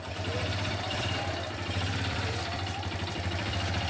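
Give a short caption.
Motorcycle kick-started: a few clicks from the kick lever.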